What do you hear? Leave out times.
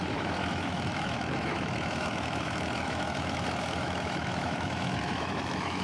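Al-Ghazi tractor's diesel engine running steadily under load while it drives a wheat thresher, the thresher's whirring mixed in with the engine.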